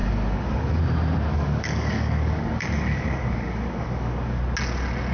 echoes under Krieau U-Bahn station, Vienna
testing the reverberation of the concrete space under the Krieau U-Bahn station
Vienna, Austria, 17 August